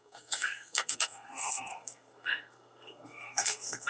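Packaging being handled: a series of short paper rustles, scrapes and clicks as a tablet in a paper sleeve is slid out of its cardboard box.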